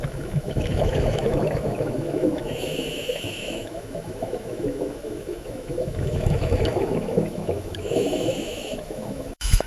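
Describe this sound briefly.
A scuba diver breathing through a regulator, heard muffled through an underwater camera housing: rumbling, gurgling exhaled bubbles.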